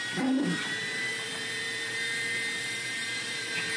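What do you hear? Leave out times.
A thin, steady electric whine from a remote-control flying-saucer toy.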